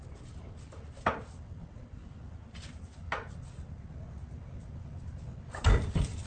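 A heavy charred log knocking against a metal wood lathe as it is handled between the centres. A sharp knock comes about half a second in and a lighter one a couple of seconds later. The loudest thud, with a second just after it, comes about five and a half seconds in as the log drops off the tailstock onto the lathe bed. A low steady hum runs underneath.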